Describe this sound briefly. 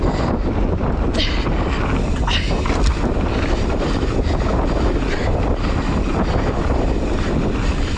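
Wind buffeting the camera microphone over the rumble of mountain bike tyres rolling on a dirt trail, with occasional knocks and rattles from the bike.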